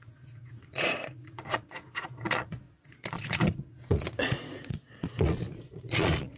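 Irregular clicks, knocks and scrapes of hands and a tool working at the screw that holds a wire-harness clamp to a wooden cabinet, with a cluster of louder sharp knocks about two-thirds of the way through.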